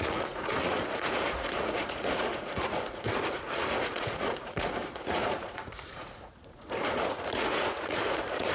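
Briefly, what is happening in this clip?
A metal utensil mashing cat food in a plastic bucket: a rapid, irregular run of scraping and crunching clicks against the plastic.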